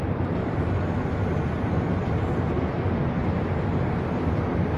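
Muddy floodwater rushing past in a fast, churning torrent: a steady, heavy rushing noise, weighted low, that never lets up.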